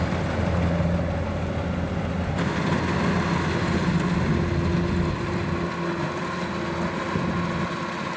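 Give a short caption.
Kubota DC-105X rice combine harvester at work in standing rice: its diesel engine running steadily under load, with the noise of the cutting header and threshing machinery.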